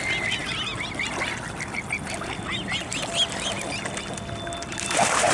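A rapid series of short, high bird calls, then, about four and a half seconds in, a sudden loud burst of splashing water and beating wings as two mute swans clash in a fight.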